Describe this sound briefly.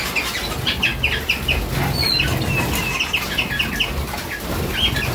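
Harzer Roller canaries bathing: wings fluttering and splashing, with many short chirps throughout.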